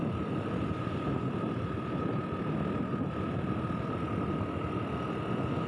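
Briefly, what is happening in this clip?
Automatic motor scooter running along at riding speed, its engine drone mixed with wind noise on the microphone and a steady high whine held throughout.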